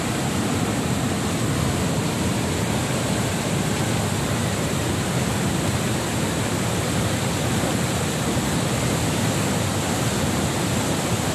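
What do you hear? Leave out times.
Loud, steady rush of a river in flood: fast, muddy floodwater pouring over its banks.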